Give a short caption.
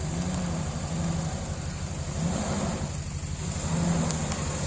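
Off-road 4x4 engines working through mud, in three cut clips. First an engine revs up and down several times.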